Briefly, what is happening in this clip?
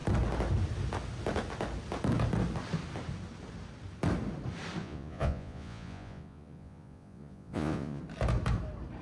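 Fireworks display: aerial shells bursting one after another with sharp bangs and booms.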